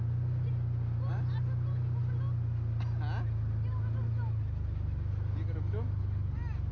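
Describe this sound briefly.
Side-by-side UTV engine running with a steady drone while driving.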